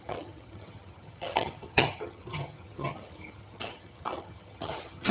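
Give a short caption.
Scattered knocks and clicks of kitchen containers and utensils being handled and set down.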